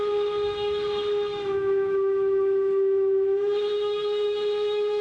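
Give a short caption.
A car passes on the road.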